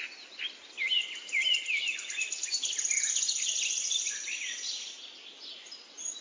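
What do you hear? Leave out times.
Several songbirds chirping and trilling, their calls overlapping almost continuously.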